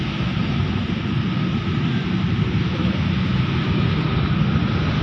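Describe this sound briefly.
Steady outdoor background noise: an even rumble and hiss with no distinct events.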